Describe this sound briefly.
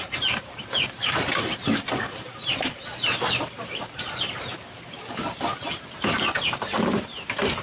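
Small birds chirping over and over, many short high chirps that fall in pitch, with a few dull thumps.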